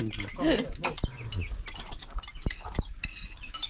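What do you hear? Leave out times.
Metal cutlery clinking and scraping against plates as people eat, in many short irregular clicks.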